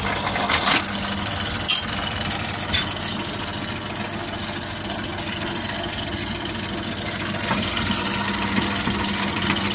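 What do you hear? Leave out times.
Drill press motor running steadily with its hollow core bit clear of the glass, with a few light handling knocks.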